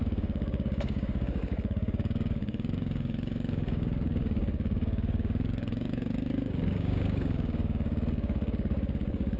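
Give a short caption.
Off-road dirt bike engine running as it is ridden over rough single track, its revs rising and falling again and again as the throttle is worked.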